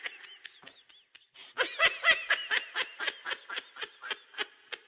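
High-pitched laughter: a quick run of short giggles, fainter at first and louder from about two seconds in, about five a second.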